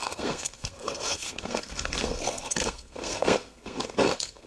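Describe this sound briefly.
Close-up crunching of a person biting and chewing soft, snowy-textured frozen ice: a dense, irregular run of crisp crunches and crackles.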